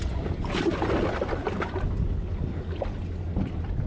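Steady low wind rumble on the microphone, with a short, sharp clatter about a second in and a few faint knocks after it.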